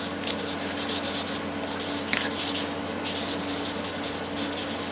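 Felt-tip marker writing on paper: a run of short, faint strokes as letters are drawn.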